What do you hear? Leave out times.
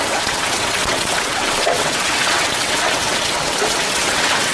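Steady rain falling, an even hiss with many sharp individual drop hits scattered irregularly throughout.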